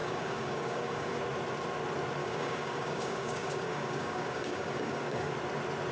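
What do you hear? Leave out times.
Sharp metallic taps and knocks as an aluminium knob casting is set and seated in a lathe chuck.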